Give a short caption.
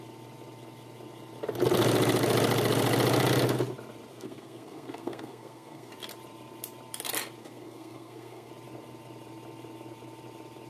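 Puritan three-needle industrial sewing machine stitching leather: its motor hums steadily between runs.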